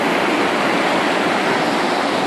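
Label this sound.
stream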